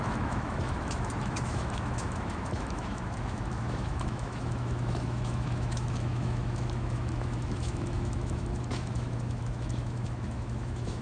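Light footsteps of a walker and a miniature poodle on a concrete sidewalk, with faint clicking steps, over a steady low hum.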